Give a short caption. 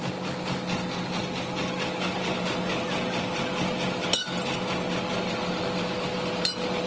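Dump truck engine running steadily while driving the hydraulic pump that lifts the tipper bed on its hydraulic jack, a constant hum with a steady tone above it. Two short sharp clicks sound about a third and half-way through.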